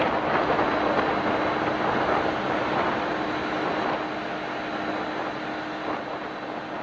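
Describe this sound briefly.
Boeing 737 jet engines at takeoff power during the takeoff roll and climb-out.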